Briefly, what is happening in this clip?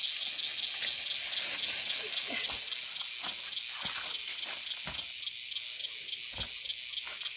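Insects chirring in a steady high drone.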